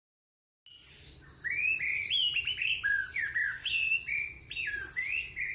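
Birds chirping and singing, with many quick, overlapping high chirps that slide up and down in pitch, starting about a second in.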